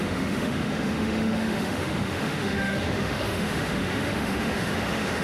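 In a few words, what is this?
freight train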